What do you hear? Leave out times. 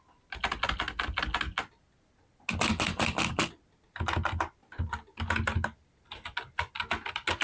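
Typing on an MSI Vigor GK20 gaming keyboard.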